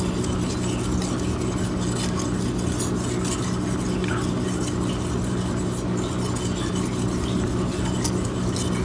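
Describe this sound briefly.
Blue II steel knife blade stroked back and forth on a wet Wakasa awasedo Japanese natural sharpening stone: a faint, steady rubbing and scraping of steel on stone, over a steady low hum.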